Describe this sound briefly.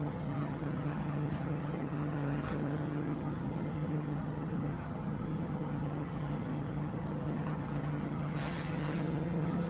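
Steady low droning hum of background noise.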